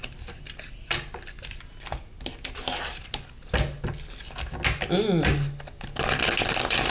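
A deck of tarot cards being handled and shuffled on a wooden table: scattered taps and slides of cards, then a dense burst of rapid card flutter about six seconds in.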